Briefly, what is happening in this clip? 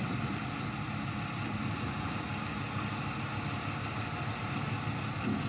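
Crane truck's diesel engine idling steadily.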